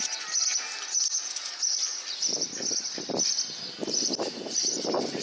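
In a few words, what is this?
bird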